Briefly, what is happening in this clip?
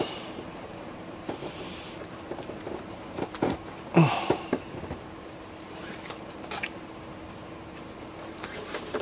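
Nylon 550 paracord rustling and swishing as it is pulled through and snugged around a knife-handle wrap, with soft handling clicks. Several short swishes come and go.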